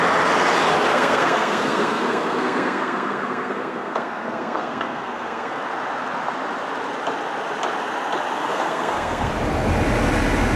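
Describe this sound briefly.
Ford Mustang Mach 1's 5.0-litre all-aluminium V8 through its Active Valve Performance Exhaust, running on the road.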